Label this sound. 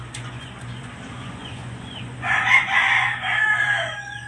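rooster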